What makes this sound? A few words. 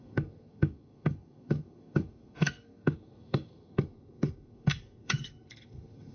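hammer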